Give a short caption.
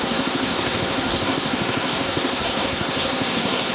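Single-cylinder diesel engine running steadily with a rapid chugging pulse, driving a circular sawmill blade through medang kuning wood.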